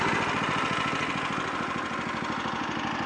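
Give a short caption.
Small gasoline engine of a Woodland Mills portable bandsaw sawmill running steadily.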